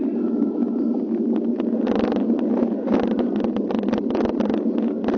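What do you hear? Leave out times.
Steady rushing noise of riding a bicycle over a wet, rough asphalt road, picked up by a bike-mounted camera.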